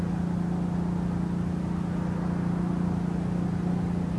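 Steady low background hum with a constant low tone and no other events.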